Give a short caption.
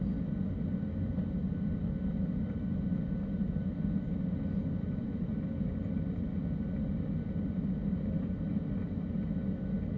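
Steady cabin noise of a Boeing 737-800 climbing out after takeoff: the low rumble of its CFM56-7B turbofan engines and the rush of air past the fuselage, with a few faint steady whining tones above it.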